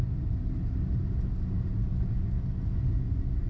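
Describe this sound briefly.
Interior cruising noise of a 2023 Toyota Avanza with a 1.3-litre CVT: a steady low road rumble with an even engine hum, heard from inside the cabin.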